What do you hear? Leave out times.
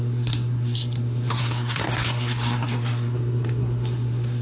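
Pages of a paperback activity book being turned by hand.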